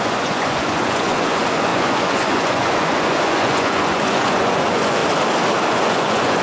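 Fast-flowing river rushing steadily past the bank, a little louder from about halfway through.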